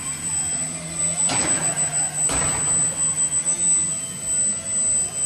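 Electric motor and propeller of a Click R2 indoor aerobatic model plane, running with a hum whose pitch slides up and down as the throttle changes while the plane hovers nose-up. Two short sharp knocks about a second apart, near one and a half seconds in.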